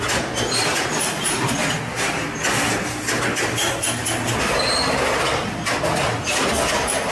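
Rocker-arm spot welder joining steel wire cage grids: rapid clacks of the electrode arm coming down on the wire and the mesh rattling against the steel bench, over a steady low machine hum.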